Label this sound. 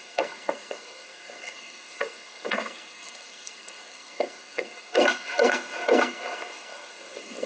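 hand saw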